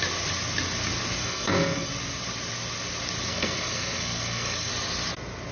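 Chopped onion and garlic sizzling in hot oil in a stainless steel pot, stirred with a wooden spoon at first, with one loud knock about one and a half seconds in. Near the end the sizzle drops abruptly and becomes much quieter.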